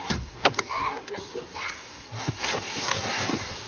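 Indistinct children's voices: short high calls without clear words, mixed with several sharp knocks and clatters.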